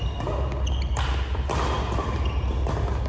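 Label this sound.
knocks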